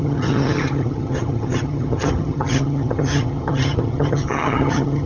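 Pencil drawing and shading on paper in faint scratchy strokes, with two louder ticks about two and four and a half seconds in.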